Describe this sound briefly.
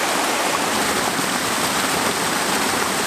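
Fast mountain river rushing and splashing over rocks and small falls: a loud, steady rush, more hiss than deep rumble.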